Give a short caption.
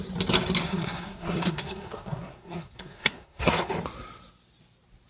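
Hard plastic parts of a Transformers Siege Cog action figure clicking, scraping and snapping as hands handle the figure and peg pieces together. There is an irregular run of clicks.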